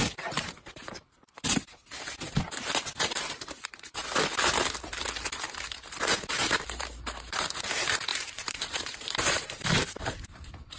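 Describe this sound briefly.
Plastic packaging and bubble wrap crinkling, rustling and tearing as parcels are unpacked by hand, with a few abrupt short breaks.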